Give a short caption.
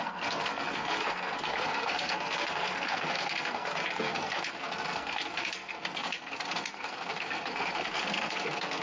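The handwheel of a Güde GADH 200 planer-thicknesser being cranked fast, its threaded spindle winding the thicknessing table up with a steady, fast mechanical clatter.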